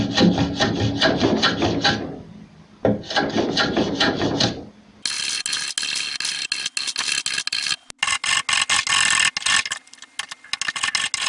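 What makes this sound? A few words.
file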